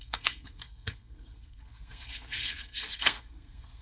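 Pages of a hardcover picture book being turned and the book handled: a few light clicks and taps in the first second, then a papery rustle about two seconds in that ends with a sharp tap.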